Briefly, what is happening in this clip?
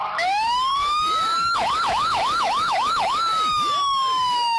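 Fire engine siren sounding loud and close as the truck passes.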